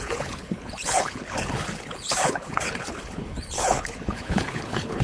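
Small boat coming ashore on a rocky beach: irregular splashing and scraping about once a second, with a few sharp knocks.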